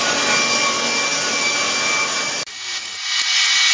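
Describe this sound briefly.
SawStop table saw running and ripping a long strip off a sheet of MDF fed against the fence.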